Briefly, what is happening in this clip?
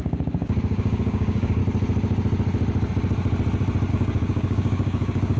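Yamaha NMAX scooter's single-cylinder engine, built to 230cc with a JVT cylinder head, idling steadily through a JVT aftermarket exhaust with an even pulsing beat.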